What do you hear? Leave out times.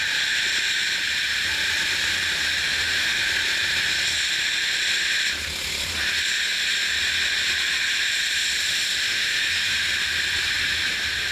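Racing kart engine running hard on a lap, heard from onboard with a high, steady engine note over a low rumble. The note dips briefly a few times.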